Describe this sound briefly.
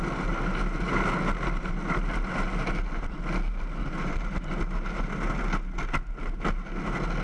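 Wooden wheels of an unpowered soapbox kart rolling fast on asphalt, giving a steady rolling rattle with many sharp knocks and jolts over the rough, cracked road surface.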